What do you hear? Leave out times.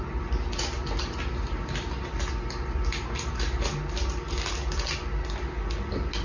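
Baseball cards being flipped through by hand while foil card-pack wrappers are torn and handled: short, crisp rustles and clicks at irregular intervals.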